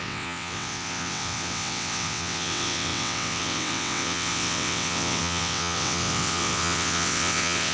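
Rain falling on a flooded street: a steady wash of noise with a low rumble underneath, growing slightly louder.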